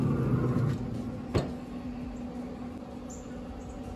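Steady hum of a Pit Boss pellet grill's fan running, a little louder in the first second, with a single sharp click about one and a half seconds in.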